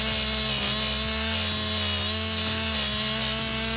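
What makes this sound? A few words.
chainsaw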